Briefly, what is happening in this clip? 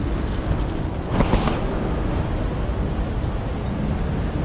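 Busy city street: a steady rumble of passing traffic.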